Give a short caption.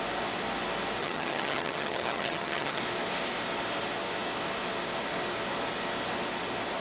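PVC shrink film blowing machine running: a steady whir of its air blowers and motors, with a few constant hum tones over it.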